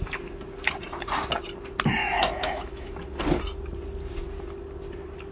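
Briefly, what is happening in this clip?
Close-up chewing and biting of a mouthful of salmon larb and rice, with the spoon and fork clicking and scraping against a ceramic plate and bowl. A faint steady hum sits underneath.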